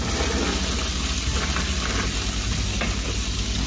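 Frozen whole kernel corn hitting hot melted butter in a cast iron skillet, sizzling steadily from the moment it goes in. A few light clicks sound over the sizzle as it is stirred.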